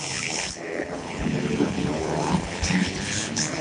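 125cc four-stroke underbone racing motorcycles passing through a corner, their engines revving as they go by.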